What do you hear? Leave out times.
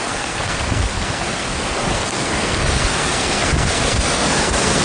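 Sea waves surging and breaking on rocks and a shingle beach, with wind buffeting the microphone in gusts.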